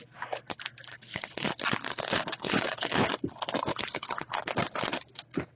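A trading-card pack's foil wrapper being torn open and crinkled: a dense run of crackling, from about half a second in until shortly before the end.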